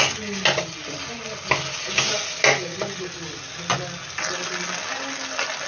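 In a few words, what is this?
stirring pan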